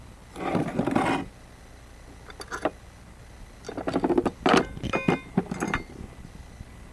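Metal parts of a replacement van sliding-door roller assembly being handled and fitted, heard as a short scrape about half a second in and then a cluster of clinks and clicks in the middle.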